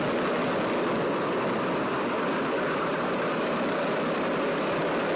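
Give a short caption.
Go-kart engine running loud and steady at racing speed, heard from on board the kart.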